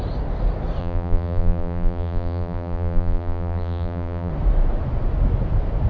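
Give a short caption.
Steady outdoor background noise with a low wind rumble on the microphone; no distinct knocks or clatter from the scooter.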